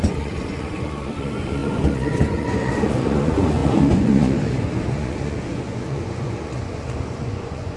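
Regional multiple-unit train running past along the platform: a steady rumble of wheels and running gear. It swells as the last car goes by about three and a half seconds in, then fades as the train moves away.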